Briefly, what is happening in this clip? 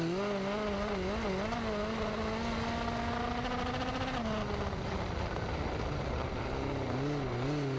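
GM Ecotec four-cylinder engine of a dirt-track midget race car heard from the cockpit at racing speed, its pitch climbing on the straights and falling into the turns over several laps.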